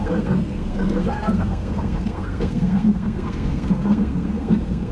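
Jeep Cherokee Trailhawk's engine running at low speed as it crawls down a rocky, rutted trail, a steady low rumble.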